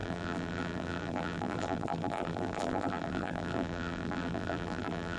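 White PVC union nut being screwed by hand onto a thread-taped brass pipe fitting: a run of small scratchy clicks and rubs of plastic on brass and tape, bunched in the middle, over a faint steady hum.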